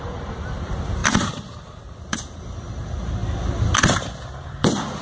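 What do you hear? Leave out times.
Aerial display firework shells bursting.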